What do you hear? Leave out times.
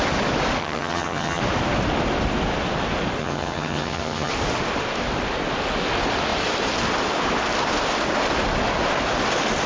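Ocean waves breaking and surf churning, with wind buffeting the microphone.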